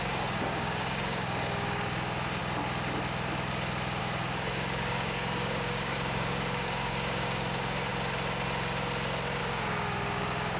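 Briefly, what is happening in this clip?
The engine of an M-50 hydraulic stone splitter runs steadily, its pitch stepping and shifting as the splitting blades are worked against a block of stone.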